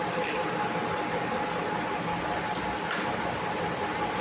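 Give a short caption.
A steady hum with a faint steady tone runs throughout.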